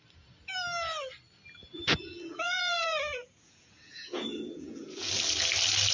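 Young cat meowing twice, two drawn-out meows about two seconds apart, with a single sharp click between them. Near the end, running water starts with a steady hiss.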